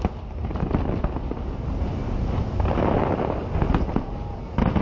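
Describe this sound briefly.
Nagaoka aerial firework shells bursting in quick succession: an irregular string of sharp bangs over a continuous low rumble.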